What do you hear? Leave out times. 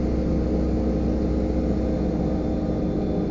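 LiAZ-5292.65 city bus running along the road, heard from inside the passenger cabin: a steady drone of engine and tyre noise.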